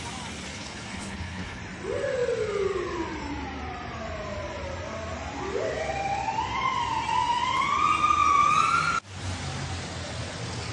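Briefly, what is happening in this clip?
An emergency vehicle's siren wailing in slow up-and-down sweeps over steady street traffic.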